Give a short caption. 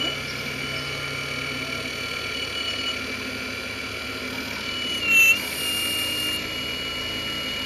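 Radio-controlled scale Hitachi hydraulic excavator working.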